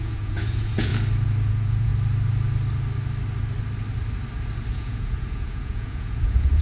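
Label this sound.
road traffic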